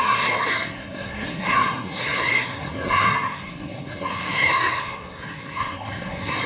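Children's voices shouting and chattering, with repeated high-pitched calls coming roughly once a second.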